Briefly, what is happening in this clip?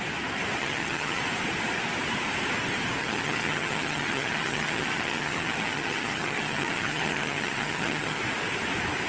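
Waterfall with two falls plunging into a rock pool.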